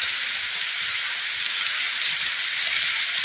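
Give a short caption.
HO scale model freight train rolling past close by.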